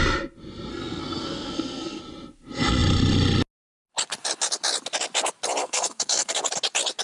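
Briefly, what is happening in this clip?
A horse whinnying with a wavering pitch.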